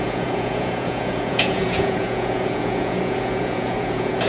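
Yang CK-2A CNC lathe running its axis drives, a steady mechanical hum as the ball screws move the turret slide, sounding healthy in the seller's view. A couple of sharp clicks come about one and a half seconds in, and a louder click with a thump comes near the end.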